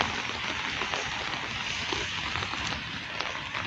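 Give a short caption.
Steady light rain pattering on wet pavement, a dense crackle of small drop ticks.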